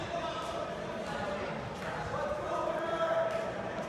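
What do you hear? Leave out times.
Crowd of spectators shouting and cheering in a large echoing hall, many voices overlapping without clear words. A few sharp thuds stand out.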